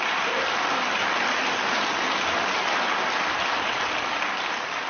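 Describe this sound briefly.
Audience applauding.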